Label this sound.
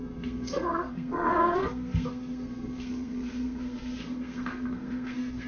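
cat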